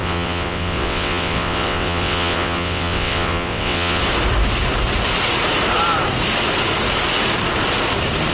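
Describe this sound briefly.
Heavy wind-driven rain pelting the car in a severe thunderstorm's damaging winds, gusts surging and easing several times, heard from inside the parked car with the wipers running and a steady low hum underneath.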